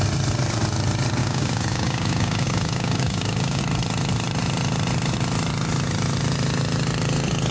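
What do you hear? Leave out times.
Small single-cylinder petrol engine, a portable generator-type engine turning a large fan, running steadily and loudly at full throttle.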